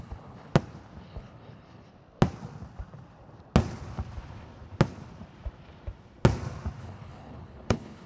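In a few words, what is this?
fireworks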